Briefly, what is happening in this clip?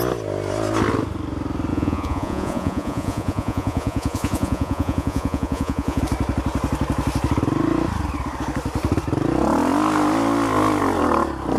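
Honda CRF 250F dirt bike's single-cylinder four-stroke engine, ridden at low speed.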